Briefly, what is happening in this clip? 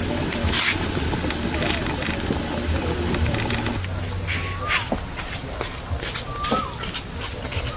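Insects droning steadily at a high, even pitch.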